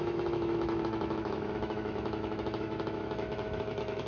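Ski-Doo 600 RS snowmobile's two-stroke twin held at high, steady revs, sagging slightly near the end, its studded track spinning and grinding on a pickup truck's roof.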